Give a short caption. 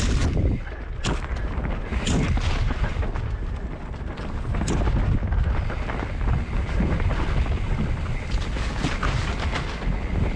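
Mountain bike riding down a rough forest trail, with wind buffeting a helmet-mounted microphone and several sharp knocks and clatters as the bike hits roots and bumps.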